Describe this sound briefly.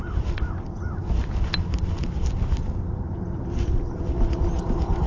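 Baitcasting reel being cranked as a lure is retrieved across the water, with small clicks from the reel and rod handling over a low steady rumble.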